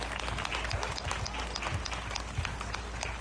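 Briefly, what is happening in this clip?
Scattered audience applause: several people clapping unevenly, with the individual claps standing out.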